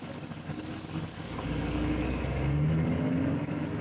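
A vehicle engine close by, building up over a couple of seconds with a low rumble and a hum that rises slightly in pitch, loudest about three seconds in, heard from inside a car.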